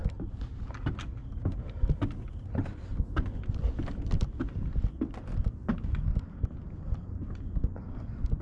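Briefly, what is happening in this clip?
Footsteps climbing deck stairs and crossing deck boards, a string of irregular knocks and clicks over a steady low rumble.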